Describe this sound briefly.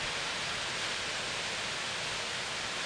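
Strong storm wind of about 45 km/h driving snow across open ground.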